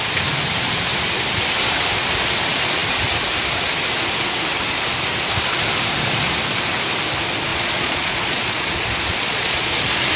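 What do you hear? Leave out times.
Heavy rain pouring steadily onto paving and leafy shrubs, a dense, even hiss.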